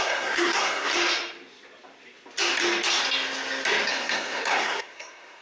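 Metal striking metal in quick repeated knocks, about four a second, each with a short ringing note, in two runs with a pause of about a second between.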